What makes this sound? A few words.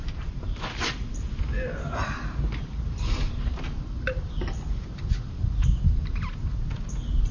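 ignition coil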